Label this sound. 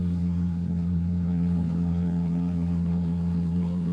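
car engine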